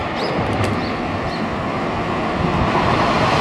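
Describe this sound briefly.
Electric commuter train coming in and running past.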